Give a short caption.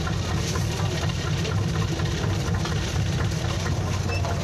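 Fishing boat's engine running steadily with a constant low hum.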